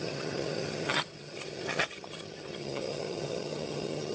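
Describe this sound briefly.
A steady hiss, with a few sharp crackles of a plastic sausage packet being handled.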